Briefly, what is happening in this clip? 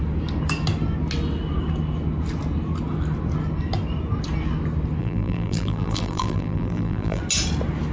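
Close-miked chewing and wet mouth sounds of a person eating chicken biryani by hand and a spoonful of boondi raita, with sharp smacks and clicks scattered throughout.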